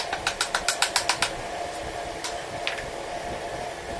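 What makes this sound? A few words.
hammer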